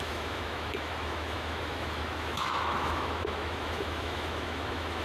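Forestry helmet's earmuffs and visor being adjusted by hand: a few light plastic clicks and a brief rustling scrape about two and a half seconds in, over a steady outdoor hiss.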